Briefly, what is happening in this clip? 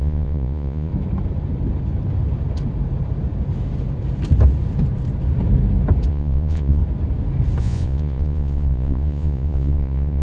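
Car driving slowly, heard from inside the cabin: a steady low rumble of engine and tyres.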